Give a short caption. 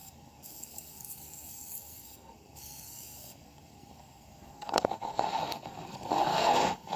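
Airbrush spraying paint: a soft hiss of air that starts and stops several times as the trigger is worked.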